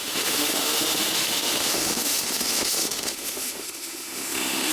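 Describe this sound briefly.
Bajaj Pulsar 220's single-cylinder engine running while the motorcycle is ridden.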